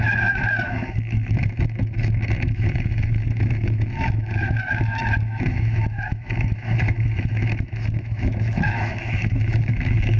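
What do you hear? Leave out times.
Mountain bike riding fast down a rough stone trail, heard through a bike-mounted GoPro: a steady low rumble of wind and tyres with constant rattling and clicking from the bike over the stones, and about five short squeals along the way.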